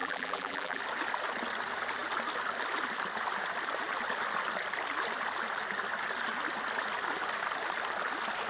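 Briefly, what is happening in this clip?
Shallow rocky creek running over stones, a steady rush and splash of water.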